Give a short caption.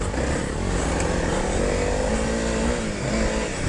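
Honda CRF300L's single-cylinder four-stroke engine running as the dirt bike is ridden along a trail at low speed.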